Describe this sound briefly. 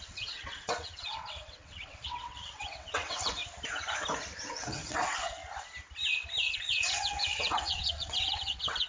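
Chicks peeping in long runs of rapid high chirps, with a hen clucking low among them. Occasional sharp clicks are heard, and a low rumble runs underneath.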